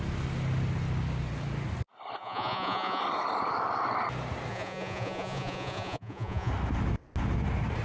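Outdoor street noise with a low rumble of traffic, in several short clips joined together, so the sound changes abruptly about two, six and seven seconds in.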